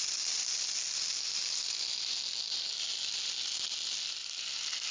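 Onion-tomato masala sizzling steadily in a frying pan, the sizzle dipping briefly about four seconds in as raw chicken pieces are added.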